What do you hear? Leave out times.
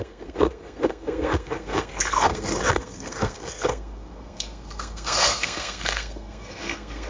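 Soft, snowy white ice being bitten and chewed close to the mouth.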